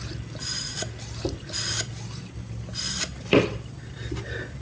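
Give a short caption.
Plastic syringe on a homemade brake-bleeding vacuum pump being worked in and out, drawing a vacuum to suck brake fluid from the line.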